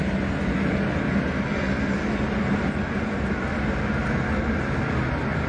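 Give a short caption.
A steady engine hum, low and unchanging, under a constant hiss.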